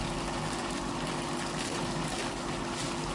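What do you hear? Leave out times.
Kitchen sounds.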